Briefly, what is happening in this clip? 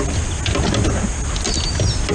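Small birds chirping now and then over a faint outdoor background, with scattered knocks and clicks.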